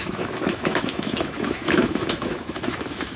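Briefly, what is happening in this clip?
Thin plastic packaging crinkling and rustling as toy parts are unwrapped by hand, with irregular small clicks and taps throughout.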